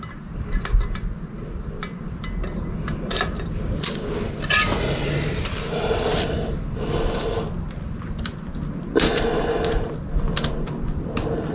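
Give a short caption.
Metal hand tools and parts clinking and clattering in irregular sharp clicks, with a few louder metallic knocks, during work on a truck's rear wheel hub.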